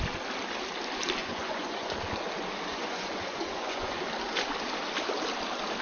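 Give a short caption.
Small rocky creek running over stones.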